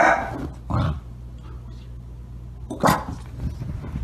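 A small white curly-coated dog barking: a loud bark right at the start, a softer one about a second in, and another loud bark about three seconds in.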